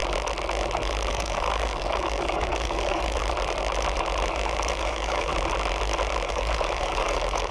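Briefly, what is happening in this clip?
Road bike riding along a tarmac lane: a steady rush of wind on the handlebar-mounted action camera's microphone with a deep rumble, over light rattling and a few clicks from the bike.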